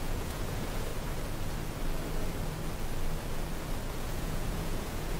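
Homemade pickup winder turning slowly while magnet wire feeds onto a P90 bobbin, heard as a faint steady low hum.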